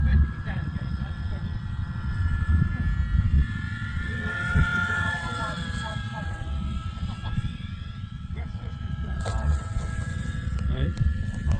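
Wind buffeting the microphone in uneven gusts, with a faint, steady, high-pitched whine running underneath.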